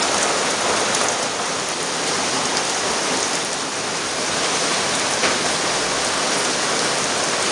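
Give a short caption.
Heavy tropical rain pouring steadily onto dense foliage and broad palm fronds, an even hiss of countless drops.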